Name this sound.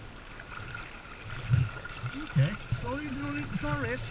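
kayak paddling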